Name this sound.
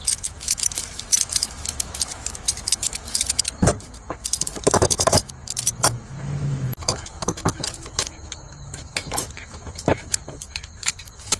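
metal clinking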